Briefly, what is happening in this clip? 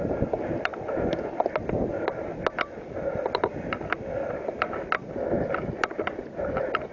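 Mountain bike rattling and clicking over a bumpy dirt singletrack, with many sharp knocks at uneven intervals.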